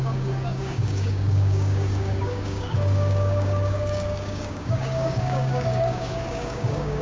Bratislava, Ružinov, Slovenská republika - Miletička
Soleado, celé pečené